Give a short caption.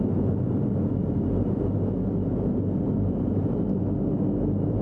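Antonov An-22's four Kuznetsov NK-12 turboprops with contra-rotating propellers, heard from inside the cockpit as a loud, steady drone with a constant low hum during the landing.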